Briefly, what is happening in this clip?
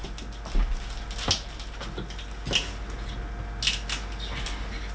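Scattered light clicks and knocks of small 3D-printer parts and a hand tool being handled at a tabletop.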